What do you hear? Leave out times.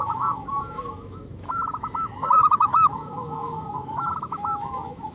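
Female zebra dove (perkutut) calling: runs of quick, stuttering coos.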